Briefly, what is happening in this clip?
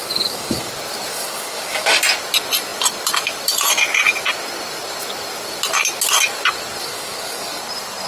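Crickets chirping steadily, with short pulsed trills now and then, under a scattering of clinks and taps from glass seasoning jars and utensils being handled, coming in small clusters.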